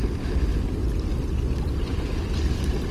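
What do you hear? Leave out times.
Wind rumbling steadily on an action camera's microphone outdoors.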